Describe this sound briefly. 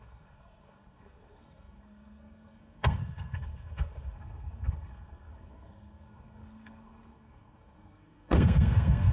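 Aerial firework shells bursting.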